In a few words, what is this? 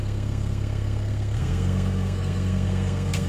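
excavator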